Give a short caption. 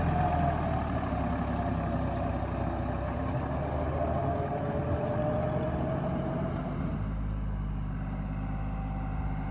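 Deutz-Fahr Agrolux 50 tractor's diesel engine running steadily under load as it drives a rotavator through wet paddy soil.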